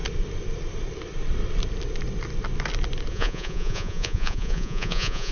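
Wind buffeting the microphone as a steady low rumble, with scattered crackles and clicks of a plastic bacon packet being handled as rashers are peeled out of it.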